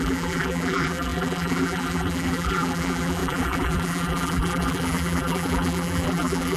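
Cat D6T XW crawler dozer at work, its diesel engine running steadily while it pushes dirt with the blade, with scattered clanks from the undercarriage and one sharp knock about four seconds in.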